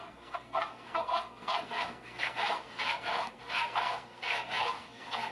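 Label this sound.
filler spreader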